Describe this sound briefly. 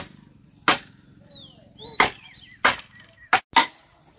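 Steady chopping.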